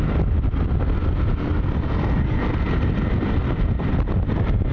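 Wind buffeting a helmet microphone on a moving motorcycle, with the Kawasaki Rouser NS160's single-cylinder engine running underneath.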